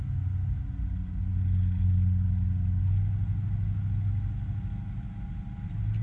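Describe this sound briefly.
A small boat's motor running steadily under way, a loud low rumble with a faintly drifting hum. Brief bursts of hiss break through.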